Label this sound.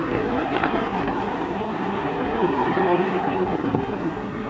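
helicopter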